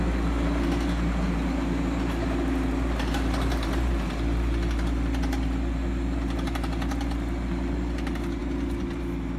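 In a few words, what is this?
excavator engine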